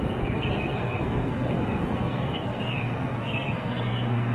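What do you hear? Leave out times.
Outdoor ambience of many small birds chirping.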